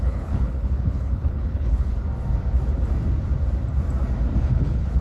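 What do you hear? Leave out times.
Metra Heritage Corridor commuter train heard from inside a passenger car at speed: a steady low rumble of the wheels on the rails.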